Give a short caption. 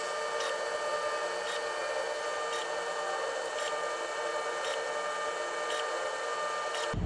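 EinScan SE structured-light 3D scanner running during a capture.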